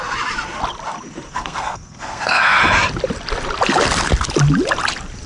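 A hooked bass splashing at the water's surface as it is reeled to the kayak. The loudest splash comes about two seconds in, and more splashes follow about three and a half seconds in as the fish jumps clear of the water.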